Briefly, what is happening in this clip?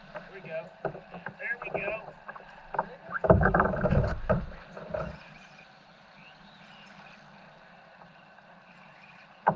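Scattered knocks and bumps from handling a rod and landing net in a plastic fishing kayak, a few of them sharper, over a faint steady background.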